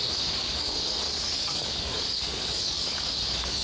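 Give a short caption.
A steady, high-pitched chorus of insects droning without a break, over a faint low rumble.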